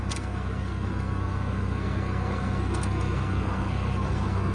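An engine idling steadily with a low hum, with two faint clicks over it.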